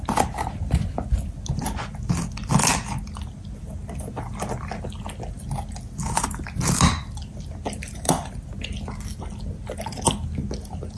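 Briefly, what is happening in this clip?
A puppy chewing and crunching a raw carrot: irregular crisp crunches with a few much louder single bites scattered among them.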